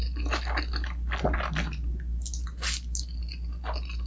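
Close-miked chewing of a mouthful of fried egg noodles: wet smacking and crackly bites, with a few sharp mouth clicks near the middle.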